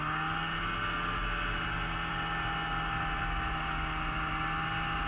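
Snowmobile engine running at a steady cruising speed, heard from on board the moving sled, a constant drone that holds its pitch.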